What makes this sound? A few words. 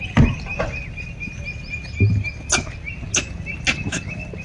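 ambient trill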